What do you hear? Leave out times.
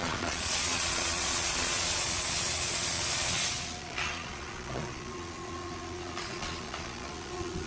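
Industrial plastics-processing machinery running.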